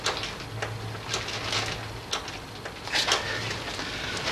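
Scattered light clicks and taps from hands handling the plastic bleed bottle and tube at the motorcycle's rear brake caliper, over a low hum that comes and goes.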